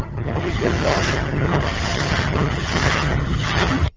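Wind buffeting the microphone over a motorboat's engine running steadily, with water rushing past the moving boat.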